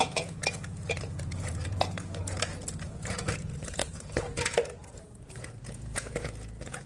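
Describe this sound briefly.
Spinach puri dough being worked with a spoon and hands in a stainless steel bowl.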